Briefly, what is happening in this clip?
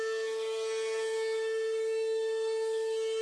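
ACA P-10 single-tone rotating electromechanical siren sounding a steady alert tone at full speed, its level slowly swelling and fading as the rotating horn sweeps past.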